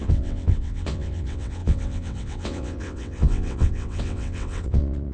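Junior hacksaw cutting through an aluminium tube, the blade rasping back and forth in a steady run of strokes.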